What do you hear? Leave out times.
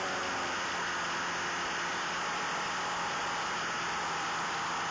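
Onboard sound of a racing motorcycle at speed: loud, steady wind rush over the microphone, with the engine note rising and falling beneath it.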